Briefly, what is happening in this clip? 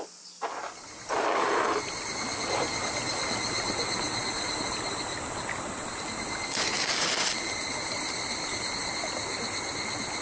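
Insects chirring steadily outdoors over a faint hiss.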